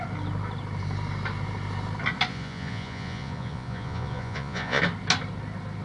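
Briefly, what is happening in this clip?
Diesel engine of a JCB backhoe loader running steadily under load as the hydraulic arm swings and the bucket digs into mud, with the tractor idling alongside. A few sharp knocks and clanks stand out.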